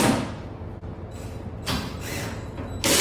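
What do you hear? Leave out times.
Cordless drill-driver run in short bursts, driving the bolts that fasten the sander to its stand.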